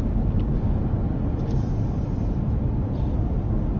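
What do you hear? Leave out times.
Steady road noise heard inside a moving car's cabin: a constant low rumble of tyres and engine.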